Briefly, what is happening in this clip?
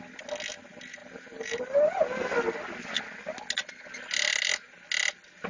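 Metal tools working on a bicycle's bottom bracket during removal of the defective unit: a ratchet clicking in short runs, with sharp metallic knocks in between.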